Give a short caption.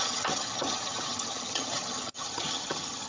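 Ground beef and onions sizzling in a skillet while a wooden spatula stirs and breaks up the meat, with a few sharp taps of the spatula against the pan.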